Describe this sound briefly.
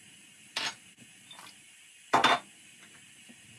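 Kitchen cooking sounds. Chana dal rattles and swishes as it is handled in a bowl with a spoon.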